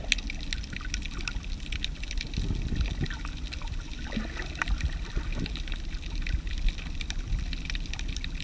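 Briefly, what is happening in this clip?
Underwater sound picked up by a camera held below the surface: a muffled low rumble of moving water, with scattered faint clicks and a few brief swells.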